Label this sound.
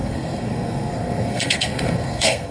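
hand tools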